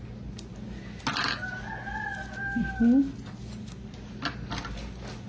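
A sharp click about one and a half seconds in, then a rooster crowing once in the background: one held call of about a second and a half that drops in pitch at the end. A few faint clicks follow near the end.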